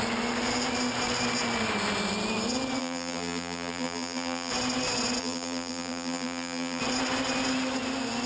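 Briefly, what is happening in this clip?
Quadcopter's four Tiger Motor 2216 800kv brushless motors with 10x5 propellers buzzing in flight, heard from the onboard camera, with a steady pitch that dips and recovers a few times as the throttle changes. Wind rushes over the microphone underneath.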